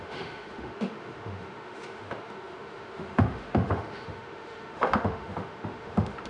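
Irregular knocks and bumps of a boiled bear skull being wrenched against a utility sink, a towel over the teeth for grip, as the lower jaw is worked loose; the loudest knocks come about three and four and a half seconds in.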